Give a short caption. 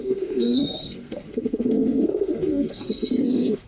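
Homing pigeons cooing in repeated low, rolling bouts, with a few short high squeaks in between.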